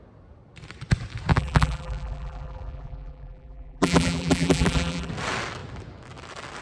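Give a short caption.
Aerial fireworks display.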